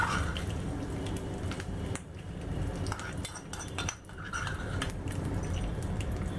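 Small steel tempering pan clinking and scraping as the tempering is tipped and knocked out onto coconut chutney: a string of short metallic clinks.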